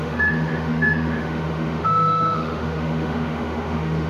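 Interval workout timer beeping: two short high beeps, then a longer, lower beep, the signal that the next 30-second work interval starts. A steady fan hum runs underneath.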